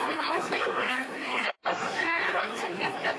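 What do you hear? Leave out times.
A woman talking over the chatter of a busy crowd.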